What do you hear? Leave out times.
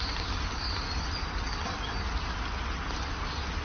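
Steady background hiss with a low hum, broken by faint high chirps now and then. Light clicks come from fingers picking food off a steel plate.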